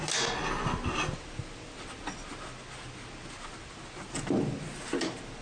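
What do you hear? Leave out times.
A few clicks as switches are worked on the panel of a Miller Big D2 diesel welder.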